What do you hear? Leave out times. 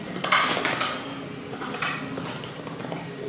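Short rustles and soft taps from hands and clothing as people sign at a table.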